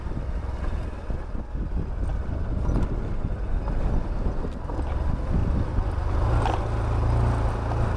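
Motorcycle engine running at low speed over a rough dirt track, with knocks and rattles from the bumps; the engine note grows steadier and louder about five and a half seconds in.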